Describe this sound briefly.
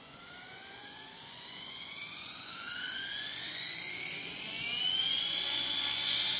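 Align T-Rex 700 radio-controlled helicopter spooling up.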